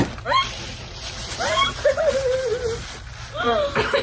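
Muffled, wavering voice sounds and laughter from people with their mouths stuffed full of marshmallows, with a sharp knock just after the start. A plastic bag rustles as one of them spits the marshmallows into it.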